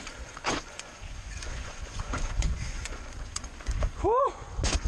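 Mountain bike rattling down a rough dirt and rock trail: irregular sharp clacks and knocks from the bike over wind rumbling on the microphone. A little over four seconds in, a brief squeal rises and falls in pitch, the loudest sound.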